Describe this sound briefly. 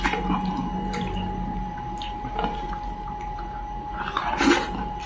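Close-up chewing and wet lip-smacking of someone eating fried fish and rice by hand. Scattered soft clicks.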